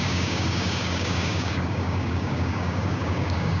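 A loud, steady rushing noise with a constant low hum underneath. The highest part of the hiss drops away a little under two seconds in.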